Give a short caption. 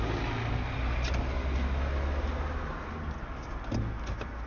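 Scattered light clicks and taps of small tools and parts being handled.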